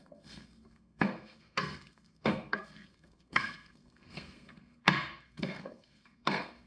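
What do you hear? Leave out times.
Hands tossing a dressed corn and tomato salad in a large bowl.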